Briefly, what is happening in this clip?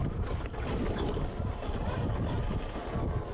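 Wind rumbling on the microphone during an off-road ride on an Arctic Leopard electric e-bike, with the constant jolts and rattles of rough ground.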